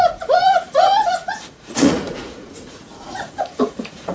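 Four-week-old puppy whimpering: a quick run of short, high, arching whines. About two seconds in comes a single brief scuffling noise, followed by faint scattered rustles.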